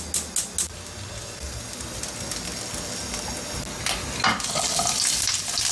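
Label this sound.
chopping and frying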